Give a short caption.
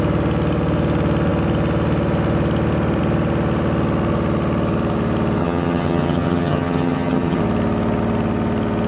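Davey diesel-driven SCBA breathing-air compressor running steadily, its engine and compressor giving a loud, even mechanical drone.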